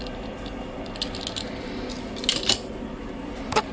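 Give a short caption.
Light clicks of a small diecast toy car being handled and set down on a tabletop.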